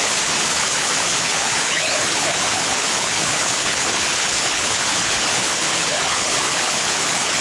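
Waterfall pouring over a rock face, a steady rush of falling water.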